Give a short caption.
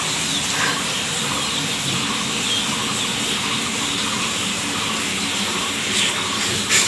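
A small bird chirping.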